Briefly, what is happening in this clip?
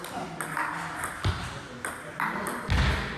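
Table tennis rallies: a light ball clicking off bats faced partly with long-pimple rubbers and bouncing on the table, in quick irregular exchanges with short gaps between points.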